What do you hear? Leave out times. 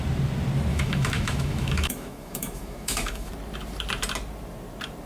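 Typing on a computer keyboard: short runs of keystrokes with pauses between them.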